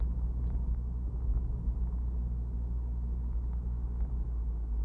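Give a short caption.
Turbocharged Mazda MX-5's four-cylinder engine and road rumble heard inside the cabin while driving.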